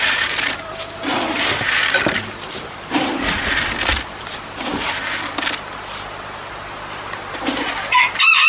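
Chickens clucking quietly, then one loud, drawn-out chicken call about eight seconds in.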